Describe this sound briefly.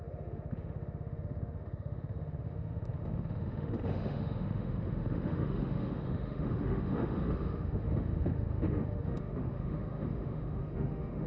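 A motorcycle riding slowly, its engine running steadily with road noise.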